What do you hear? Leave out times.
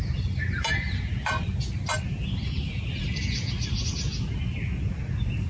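Outdoor ambience with a steady low rumble and faint bird chirping.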